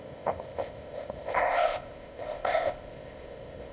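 Kitchen knife cutting the rind off a half honeydew melon on a wooden cutting board: a few faint taps and short slicing scrapes, the loudest about one and a half seconds in.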